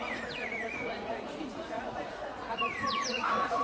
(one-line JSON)
{"title": "Szreniawa, National Museum of Farming - wooden toy booth", "date": "2013-04-27 15:53:00", "description": "a vendor presenting his wooden, hand-made toys. whistles, clappers and knockers.", "latitude": "52.32", "longitude": "16.80", "altitude": "92", "timezone": "Europe/Warsaw"}